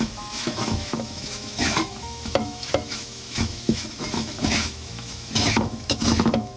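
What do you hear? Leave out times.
Wooden spatula quickly stirring and scraping sugar-coated ginger slices around a nonstick frying pan, in rapid repeated strokes with light sizzling. The last moisture is being driven off so the sugar dries into a white crystalline coating on the slices.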